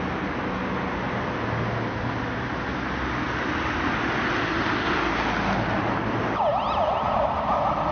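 Steady city street traffic noise. About six and a half seconds in, a siren starts yelping over it in quick, repeated falling-and-rising sweeps.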